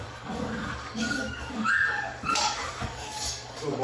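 American Bully dog whining in a few short, high-pitched whimpers, with one sharp slap or knock a little past halfway.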